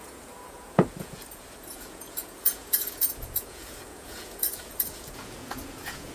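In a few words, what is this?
rooster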